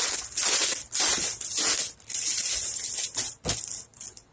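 Rustling and crinkling as a printed fabric pillowcase is unfolded and handled, in a string of short bursts with a longer stretch in the middle and a sharp click near the end.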